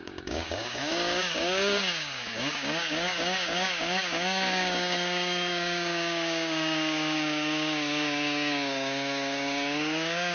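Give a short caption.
Echo CS590 Timberwolf 59.8 cc two-stroke chainsaw idling.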